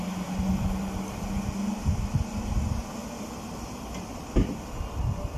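Electric passenger train pulling away, a steady low hum that fades out about two seconds in, over irregular low rumbling, with a single sharp click later on.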